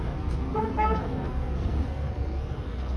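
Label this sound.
car horn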